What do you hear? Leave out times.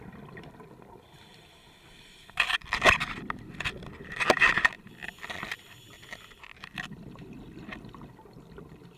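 Scuba regulator breathing heard underwater: a short hiss of each inhalation.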